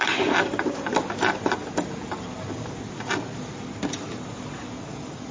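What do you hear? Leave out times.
Light clicks and taps from the small parts and circuit board of a security camera being handled and fitted by hand.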